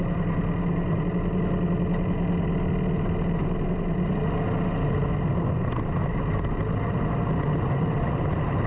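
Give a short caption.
Sand rail's engine running as it drives across the dunes.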